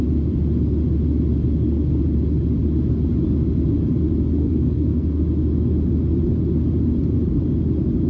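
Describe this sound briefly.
Cabin noise of a Boeing 737-700 in its climb after takeoff: the CFM56-7B engines and rushing air make a loud, steady low rumble inside the cabin at a window seat over the wing.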